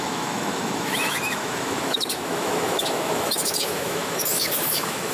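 Baby macaque crying in short, high-pitched squeaks that come a few at a time, with one rising squeal about a second in.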